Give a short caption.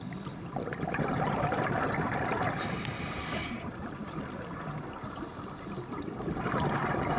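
Scuba diver breathing through a regulator underwater: a short hiss on each inhalation.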